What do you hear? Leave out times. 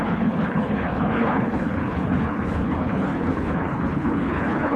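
Boeing 737-800's CFM56 turbofan engines at climb thrust as the jet passes overhead after takeoff.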